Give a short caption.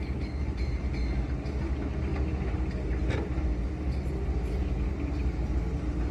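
Steady low rumble of diesel excavators and a dump truck working at a distance.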